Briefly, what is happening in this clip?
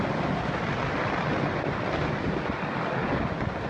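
Fireworks going off in the distance: scattered bangs and pops.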